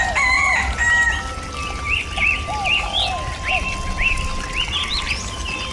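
A rooster crows once, about a second long, near the start. Songbirds follow with a quick series of short rising-and-falling chirps, two or three a second.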